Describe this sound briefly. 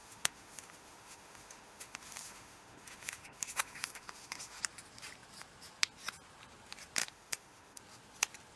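Origami paper folded and creased by hand: irregular crisp clicks and snaps as the folds are pressed flat, with short stretches of paper rustling.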